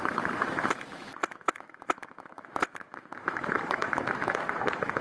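Paintball markers firing on the field: a crackle of sharp pops that thins to a few scattered shots about a second in, then picks up again near the end.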